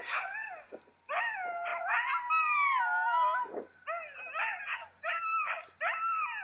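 Dog howling: one long wavering howl, then a quick run of shorter howls and yelps that cuts off abruptly near the end.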